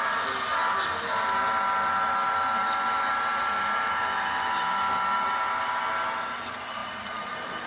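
Model train running, giving a steady pitched sound that breaks briefly about a second in and stops about six and a half seconds in, leaving a quieter running noise.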